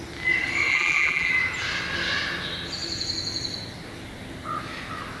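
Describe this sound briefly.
Birds calling in short, scattered calls.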